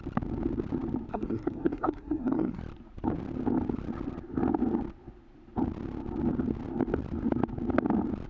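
Wind rumbling and buffeting on the camera's microphone in uneven swells, with scattered crunches of footsteps in snow.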